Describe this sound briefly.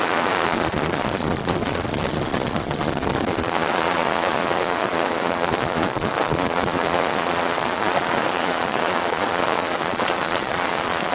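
Wind rushing over the microphone at downhill speed, mixed with the roar of wheels rolling on asphalt: a loud, steady rushing noise that eases briefly a few times.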